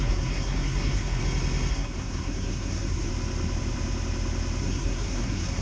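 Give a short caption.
Subaru EJ20 2.0 L turbo flat-four engine idling steadily at a raised cold-start idle of about 1,300 rpm, running on freshly changed oil. Its tone shifts abruptly a few times.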